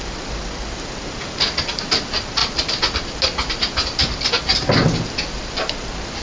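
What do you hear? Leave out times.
An excited dog's claws clicking and tapping in quick irregular runs on a hard floor.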